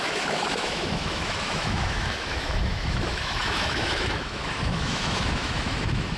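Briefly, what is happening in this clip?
Strong wind buffeting the microphone in uneven low gusts, over the wash of waves on the shore.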